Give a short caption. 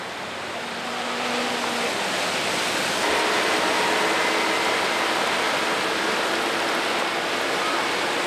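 Floodwater rushing across a street while a city bus drives through it, pushing up a splashing wake.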